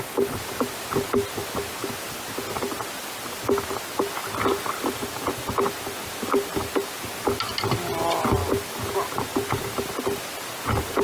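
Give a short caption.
Small waves lapping against an inflatable kayak's hull: quiet, irregular little slaps and ticks.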